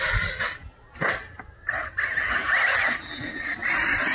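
HPI Vorza electric buggy's motor and geartrain, run on 6S with an 18-tooth pinion, whining at speed. The whine cuts out about half a second in, there is a single sharp knock about a second in, then a few short throttle blips, and near the end the high whine comes back at full power.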